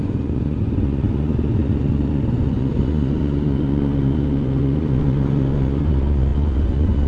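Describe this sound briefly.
Motorcycle engine running steadily while riding, with wind and road noise; the engine note drifts gently up and down with the throttle.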